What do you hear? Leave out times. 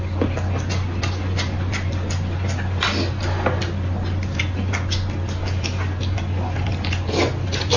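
Close-up eating sounds: chopsticks and a spoon clicking and scraping against a paper noodle cup, plates and a glass cup.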